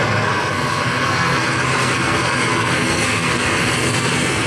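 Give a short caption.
Turboprop aircraft engines and propellers running with a steady hum of several tones.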